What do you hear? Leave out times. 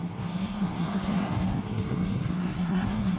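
Gulfstream IV business jet's two rear-mounted Rolls-Royce Tay turbofans running at low power as the jet taxis.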